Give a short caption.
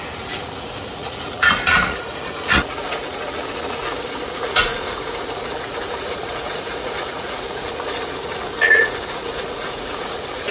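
Water boiling in a stainless steel pot on a gas stove gives a steady bubbling hiss.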